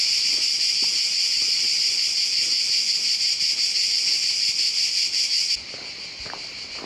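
A loud chorus of cicadas, a dense, rapidly pulsing high buzz. About five and a half seconds in it drops suddenly to a fainter level, and a few faint footsteps on gravel come through.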